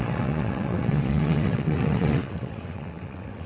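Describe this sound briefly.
Snowplow truck running as it works a lot.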